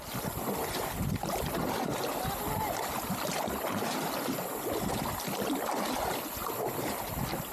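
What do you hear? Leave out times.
Water rushing and splashing around a floating cooler towed behind a kayak as it ploughs through the river bow-down, with wind buffeting the microphone.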